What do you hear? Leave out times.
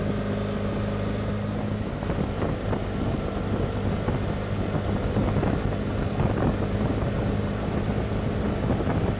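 BMW F800GS parallel-twin engine running while the motorcycle is ridden, its pitch rising and falling with the throttle through the bends, under a steady rush of wind noise.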